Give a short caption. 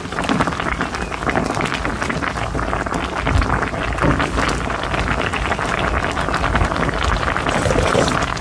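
A pan of doenjang soup with mallow and freshwater snails boiling: a soft, steady bubbling crackle.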